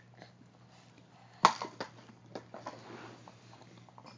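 Hard plastic of a Fisher-Price stacking-ring toy knocking and clattering as it is handled: one sharp, loud knock about one and a half seconds in, then a string of lighter taps and clicks.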